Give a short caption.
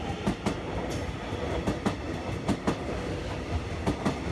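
Train at a station: after an abrupt cut, its engine note rises as it picks up speed.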